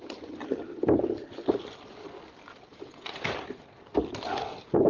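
Irregular rustling and crackling with a few short, sharp knocks, from branches, leaves and berries being handled while aronia is picked by hand.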